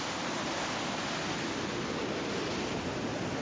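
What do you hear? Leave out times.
Magog River white water churning through the gorge below a footbridge: a steady, loud rushing roar with no let-up.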